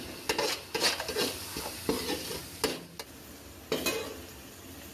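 A metal spatula stirring spiced onion-tomato masala with green chillies as it sizzles in a metal cooking pot, with repeated scrapes and clanks of metal on metal over a steady frying hiss.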